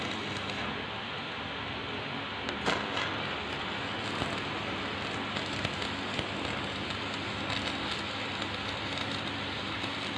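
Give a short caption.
Stick welding arc crackling and sizzling steadily as the electrode rod burns into steel.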